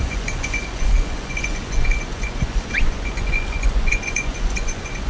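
Small bell on a hunting dog's collar tinkling in short, irregular jingles as the dog runs through the cover, over dull low bumps.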